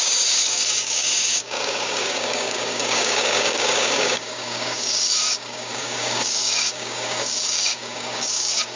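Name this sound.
belt grinder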